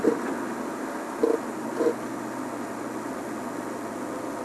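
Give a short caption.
A game-drive vehicle's engine running steadily as it creeps along behind the animals, under a constant hiss.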